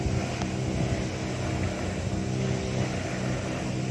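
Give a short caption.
A motor running steadily: a low, even hum over a faint hiss.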